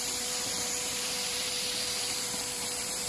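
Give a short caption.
Tube ice machine running during a factory test: a steady mechanical hum with a constant tone over a strong hiss, as cut ice tubes are discharged.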